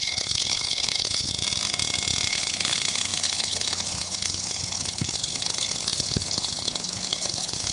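Automatic bore welder laying a MIG weld inside a worn pin bore: a steady crackling hiss from the arc, with a low machine hum underneath.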